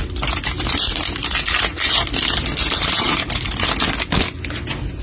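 Foil wrapper of a 2022 Donruss Optic football card pack crinkling and tearing as it is ripped open, loudest about two and a half seconds in and ending with a sharp crackle near the end.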